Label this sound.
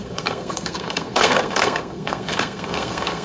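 plastic bag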